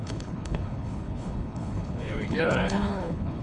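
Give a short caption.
Sharp knocks of a machete chopping into a husked coconut, scattered over a steady low rumble.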